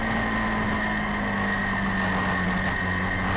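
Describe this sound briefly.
Honda VFR400's 400 cc V4 engine at racing speed, heard from on board over heavy noise.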